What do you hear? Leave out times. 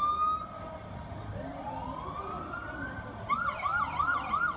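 Fire truck sirens sounding in short bursts.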